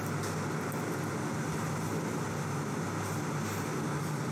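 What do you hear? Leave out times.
Steady background drone: a constant low hum with an even rushing noise over it and no speech.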